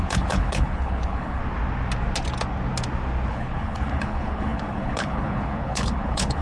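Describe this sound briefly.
Sharp plastic clicks and taps as a small pointed tool pokes at the release clips on the back of a car steering wheel, working the airbag module loose.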